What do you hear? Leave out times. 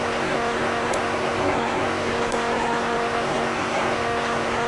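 Waterfall pouring: a steady, even rush of falling water with no change in level.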